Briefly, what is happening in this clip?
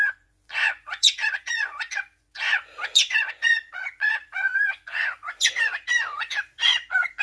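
Cockatiel calling almost nonstop in rapid strings of short, chattering calls.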